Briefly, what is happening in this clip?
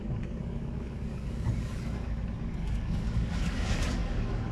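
Steady low engine rumble and road noise of a paddy-laden truck, heard from inside its cab while it drives.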